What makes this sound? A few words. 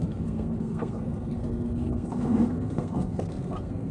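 boat engine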